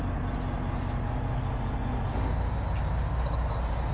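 Fishing boat's engine running steadily, a deep drone that gets louder and lower about two seconds in.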